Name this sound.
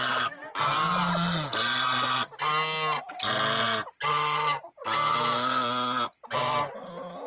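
goose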